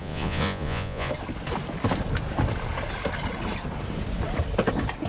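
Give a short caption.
Wind buffeting the microphone and water lapping against a small fishing boat's hull, with scattered sharp knocks and clicks.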